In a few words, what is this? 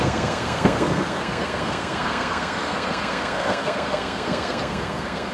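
wind noise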